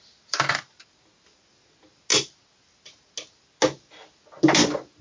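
Flush cutters snipping the excess leads of a freshly soldered replacement diode and capacitor on a circuit board: about five short, sharp snips spread over several seconds.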